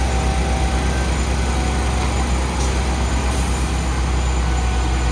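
Concrete mixer truck's diesel engine running steadily with a deep, even rumble.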